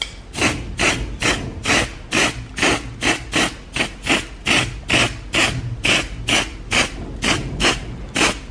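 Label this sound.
spray can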